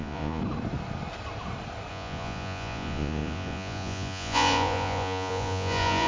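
Diesel locomotive hauling a passenger train, its engine rumbling as it approaches. About four and a half seconds in it sounds its horn in two blasts, the second a little higher in pitch and still going at the end.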